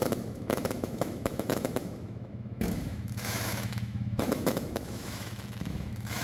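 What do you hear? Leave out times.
Electrically fired aerial fireworks display.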